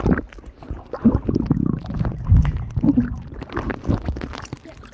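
Pool water sloshing and splashing around a camera at the surface, turning to muffled gurgling and rumbling as it dips underwater, with a heavy low thump about halfway through.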